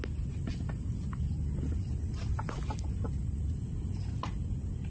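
Chicken clucking: two short, sharp clucks in quick succession at the start and another about four seconds in, with scattered faint bird chirps over a low outdoor hush.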